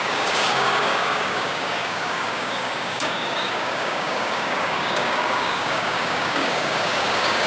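Busy city street ambience: a steady wash of traffic and crowd noise, with a few short sharp clicks or knocks.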